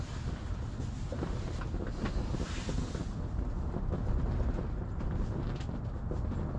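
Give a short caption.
Steady low rumble of wind on the microphone, with a few faint scattered clicks.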